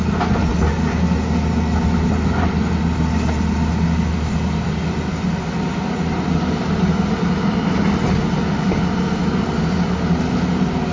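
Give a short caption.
Tata Hitachi Zaxis 220 excavator's diesel engine running steadily as it works.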